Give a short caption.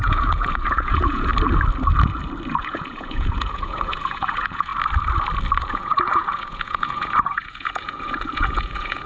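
Muffled underwater sloshing and gurgling of water around a submerged GoPro, with uneven low surges and a steady faint whine beneath.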